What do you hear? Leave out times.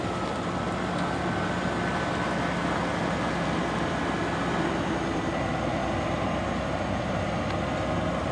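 Scania R420 truck's straight-six diesel engine running as the truck drives slowly with its semi-trailer, getting steadily louder as it approaches.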